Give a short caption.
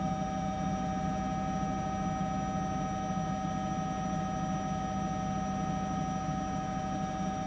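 Steady aircraft engine noise, as from the camera helicopter: a constant whine of several high tones over a low drone and hiss, with the main tone creeping slightly higher.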